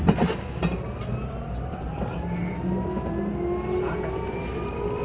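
Olectra K9 electric bus heard from inside the cabin. Its drive motor whines and rises steadily in pitch from about two seconds in as the bus accelerates, over a steady road rumble. A couple of loud knocks sound at the very start.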